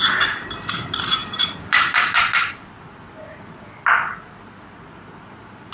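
Metal spoon scraping and clinking against a clay bowl and a stainless steel mixing bowl as cornflour and salt are spooned in. There are soft scrapes about half a second in, a quick run of sharp clinks around two and a half seconds in, and one more clink a little later.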